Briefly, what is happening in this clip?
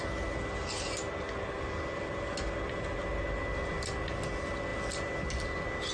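Plastic clothes hangers clicking and scraping along a metal rail as hanging garments are pushed aside one by one: irregular short clicks with a little cloth rustle, over a steady faint hum.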